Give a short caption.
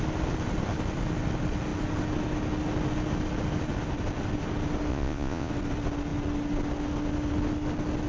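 2005 Yamaha YZF-R6's 600 cc inline-four engine running steadily in fourth gear at freeway speed, its pitch easing slowly down, under heavy rushing wind noise.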